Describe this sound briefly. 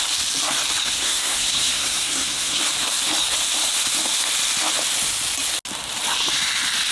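Chicken pieces sizzling in oil and spice paste in a wok while a metal spatula stirs and turns them, a steady frying hiss with small clicks of the spatula. This is the kosha stage of a chicken curry: the meat is being sautéed in the masala until the masala is fully cooked.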